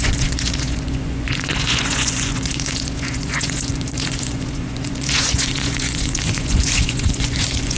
Wet Flesh & Blood Squeeze
Foley recording of wet flesh being squeezed, more subtle than my other flesh squeeze clips.